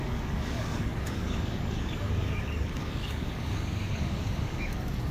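Low steady outdoor rumble with faint, scattered short bird chirps and two light clicks.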